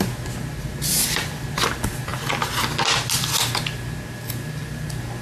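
Paper and sticker sheets handled by hand: a run of short rustles, crinkles and light taps between about one and four seconds in, loudest around three seconds, over a faint steady hum.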